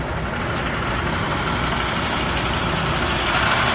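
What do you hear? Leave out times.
Heavy rotator tow truck's diesel engine idling steadily.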